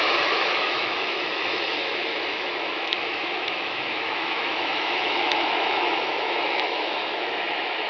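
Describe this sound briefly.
Boeing 747-400's four jet engines running at high thrust on the runway.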